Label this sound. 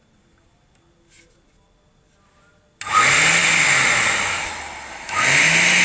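drill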